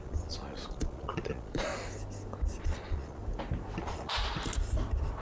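A man breathing and whispering quietly to himself, with two soft hissing bursts about two seconds in and again near four and a half seconds. Scattered faint clicks and a steady low hum sit beneath.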